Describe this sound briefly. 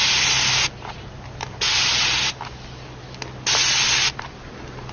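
Mist spray bottle spraying water onto houseplant leaves.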